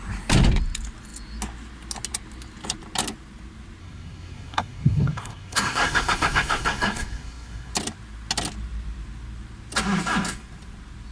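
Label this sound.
car engine cranking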